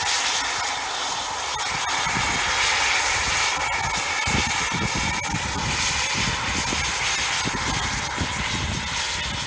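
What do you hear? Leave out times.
A Bell 206 JetRanger helicopter flying low and manoeuvring: a steady engine and rotor whine whose pitch slowly rises and falls as it moves about. Gusts of wind rumble on the microphone.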